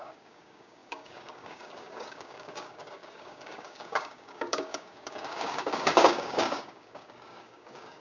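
Whisk stirring and scraping thick gravy in a thin-bottomed stainless-steel turkey roaster, with the gravy kept moving so it doesn't scorch as it thickens. Faint at first, with a louder run of scraping and clinks near the end before it stops.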